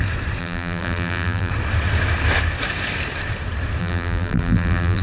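Sportfishing boat's engine running with a steady low rumble, water washing along the hull and wind on the microphone; two sharp knocks about four seconds in.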